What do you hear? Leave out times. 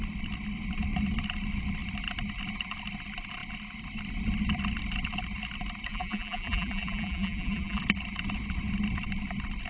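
Rain and wind noise on an outdoor osprey-nest camera's microphone during a summer rainstorm, loud and steady with small patters.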